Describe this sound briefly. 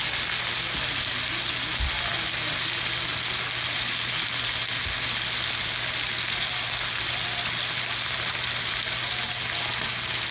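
Bacon frying: a steady sizzling hiss of hot fat.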